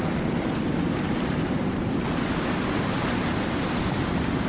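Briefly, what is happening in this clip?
Steady rush of waves and wash with wind buffeting the microphone, and the low hum of powerboat outboard engines running through the chop.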